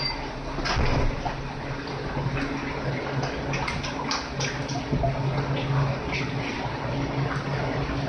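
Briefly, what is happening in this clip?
Water running steadily, with scattered clicks and snips from kitchen shears cutting open a mullet's belly.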